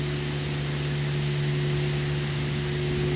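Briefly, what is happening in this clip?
WashTec SoftCare2 Pro rollover car-wash gantry running: a steady, loud machine hum with water spray hissing over the car.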